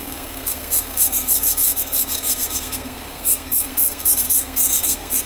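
Charcoal scratching faintly on sketchbook paper in quick hatching strokes, about four a second, in two runs with a short pause about halfway.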